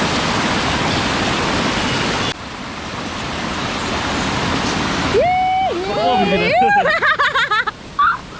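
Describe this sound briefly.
Rushing stream water pouring over rocks in a steady, continuous rush.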